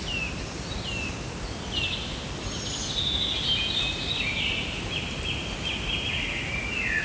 Soundscapes > Nature
20250418 21h00-00h00 - Gergueil forest chemin de boeuf
Subject : One of a few recordings from 10h37 on Friday 2025 04 18, to 03h00 the Saturday. Date YMD : 2025 04 18 Location : Gergueil France. "Chemin de boeuf". GPS = 47.23807497866109, 4.801344050359528 ish. Hardware : Zoom H2n MS mode (decoded in post) Added wind-cover. Weather : Half cloudy, little to no wind until late evening where a small breeze picked up. Processing : Trimmed and Normalized in Audacity.
Zoom-H2N, Cote-dor, France, Forest, forret, field-recording, 2025, nature, Rural, ambiance, birds, H2N, MS, country-side, ambience, Bourgogne-Franche-Comte, windless, Gergueil, spring, 21410, April, Mid-side